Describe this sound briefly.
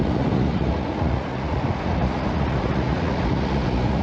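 Wind rushing over the microphone of a BMW GS motorcycle while riding, with the bike's engine running steadily underneath.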